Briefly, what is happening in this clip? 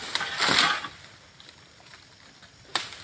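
Crunching, rustling noise of dry oil palm fronds, in two bursts.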